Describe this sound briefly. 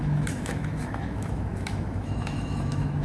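A sheet of origami paper being handled and folded, giving a few short crackles and ticks, over a steady low rumble in the background.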